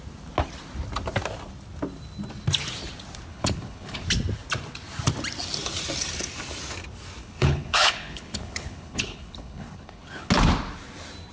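Footsteps with the knocks and thuds of a door being opened and shut, the loudest thud about ten and a half seconds in.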